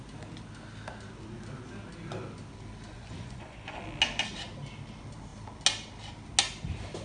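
Knife scoring the raw dough top of a börek in a round metal baking pan, soft scraping with a few sharp clicks past the middle as the blade meets the pan's rim.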